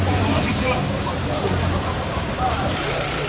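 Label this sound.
vehicle engine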